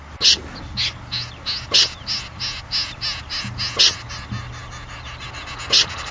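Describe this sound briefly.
Recorded snipe calls, the kind used to lure a flock.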